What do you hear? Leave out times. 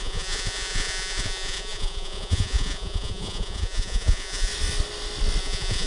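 Scotch-Brite wheel spinning on its motor with a steady hum, the shaper tool-head lock held against it to polish its hand-filed edges.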